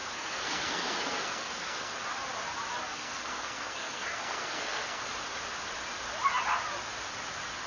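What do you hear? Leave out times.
Steady rush of running water into a koi pond.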